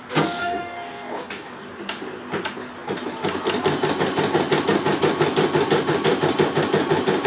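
CNY E900 computerised embroidery machine: a short beep as its button is pressed, then the needle starts stitching, picking up speed over a few seconds and settling into a fast, even stitching rhythm.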